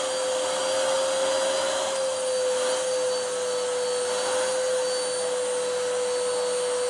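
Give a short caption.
Vacuum cleaner running steadily: a constant mid-pitched hum over rushing air, its nozzle working over a kitten's fur.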